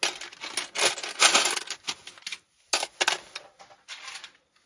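Small plastic LEGO pieces rattling and clicking against each other and the plastic sorting tray as they are shaken and pushed into place, in quick clusters over the first two seconds, then a few scattered clicks, dying away near the end.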